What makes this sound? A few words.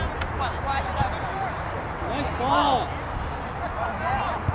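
spectators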